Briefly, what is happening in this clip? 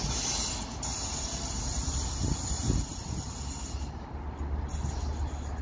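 Lille tram (a Breda-built car) running away along a curving track.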